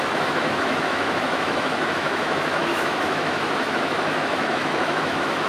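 Steady background hiss of room noise with no distinct events, apart from one faint tick about halfway through.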